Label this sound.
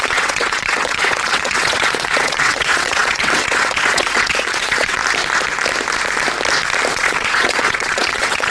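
audience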